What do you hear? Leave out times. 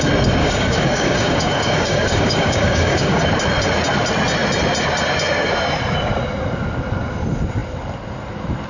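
Griswold mechanical level-crossing bells ringing rapidly and steadily over the rumble and wheel clatter of a passing container freight train.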